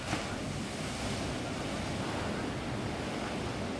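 Heavy storm surf from a hurricane's swell breaking and washing up a sandy beach: a dense, steady rush of water with one louder surge just after the start. Wind buffets the microphone.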